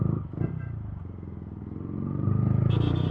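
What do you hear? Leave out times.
Yamaha MT-15's single-cylinder engine heard from the rider's seat, revving up and easing off in several swells while riding.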